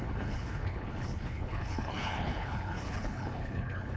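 Fishing boat's engine running steadily with a low hum, with wind on the microphone.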